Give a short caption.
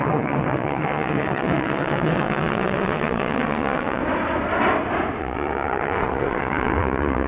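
Saab J35 Draken's single jet engine, a loud, rushing roar as the fighter flies its display overhead.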